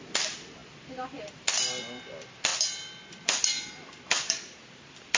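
A string of pistol shots, about seven over six seconds and unevenly spaced, fired at steel plate targets. Several shots are followed by the metallic ring of a struck plate.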